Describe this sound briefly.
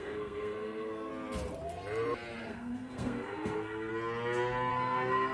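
Calves mooing.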